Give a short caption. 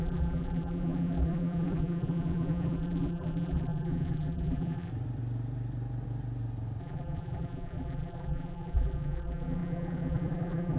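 ATV engine running at trail speed, heard from on board the moving quad, a steady loud drone whose pitch dips and rises slightly a few times with the throttle.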